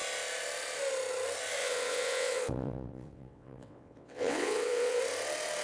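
Bosch corded electric drill boring holes into the wooden edge of a door, a steady motor whine with the bit cutting wood: the row of holes that cuts out the pocket for a mortise lock. It stops about two seconds in, then spins back up with a rising whine a second and a half later and runs on.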